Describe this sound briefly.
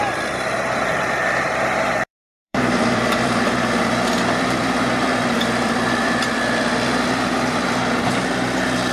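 Caterpillar crawler's diesel engine running steadily as the tracked machine pushes through brush, a constant drone.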